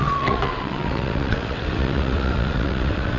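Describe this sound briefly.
An emergency-vehicle siren wailing, sliding slowly up and down in pitch, over a steady low rumble of traffic. A few sharp knocks sound through it.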